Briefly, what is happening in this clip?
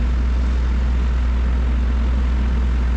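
A small boat's engine running steadily under way, a low hum that holds one pitch without change.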